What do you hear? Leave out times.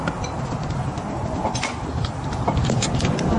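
Scattered sharp metallic clicks and clinks of hand tools and brake parts being handled, about ten in all.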